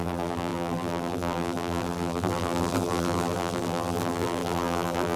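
Sea surf washing and churning around shoreline rocks, a steady rush of water.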